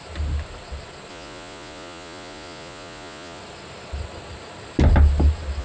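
Aluminium hot sandwich maker being handled: light soft handling noise, then a sharp metal clack about four and a half seconds in, followed by a few lighter clicks near the end.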